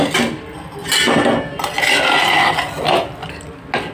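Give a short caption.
Metal spoon stirring sweet rice and milk in a clay pot, scraping and clinking against the pot's sides in a string of irregular knocks.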